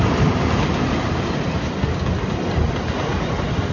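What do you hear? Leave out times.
PNR 900 class diesel locomotive and its ex-JR East 203 series coaches rolling past close by.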